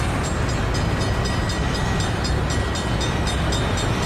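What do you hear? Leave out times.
Covered hopper grain cars of a freight train rolling past at steady speed: a continuous rumble and clatter of steel wheels on the rails, even in level throughout.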